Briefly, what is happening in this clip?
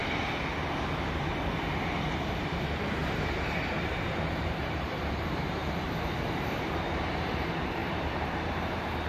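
Steady rumble of a distant twin-turboprop airliner, the Beech C-99 with its two Pratt & Whitney PT6A engines, at takeoff power on its takeoff roll.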